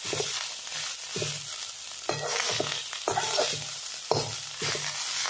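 Spatula scraping and knocking against a kadai over and over as leafy greens are stirred into hot oil with onions, under a steady sizzle of frying.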